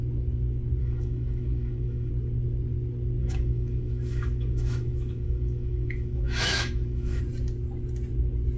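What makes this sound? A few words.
hobby knife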